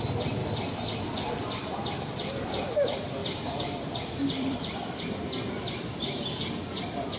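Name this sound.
wildlife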